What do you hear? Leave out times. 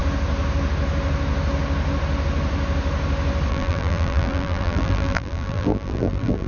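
Strong wind buffeting the microphone.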